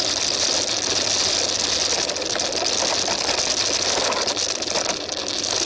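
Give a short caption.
Steady rushing noise of a mountain bike moving fast down a gravel forest track: wind on the microphone and tyres on loose gravel.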